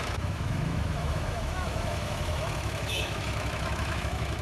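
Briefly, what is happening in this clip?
Street traffic noise: a vehicle engine running low and steady close by.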